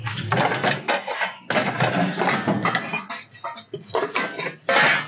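Metal pots, dishes and utensils clattering and clinking in a quick, irregular run of knocks, with the loudest clang near the end.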